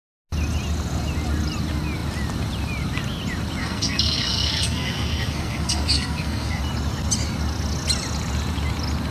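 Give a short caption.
Wetland ambience: many birds chirping and calling over a steady low rumble.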